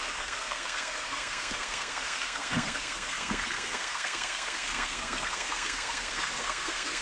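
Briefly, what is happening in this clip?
Water rushing and trickling steadily in a cave from an underground stream and waterfall, growing slightly louder.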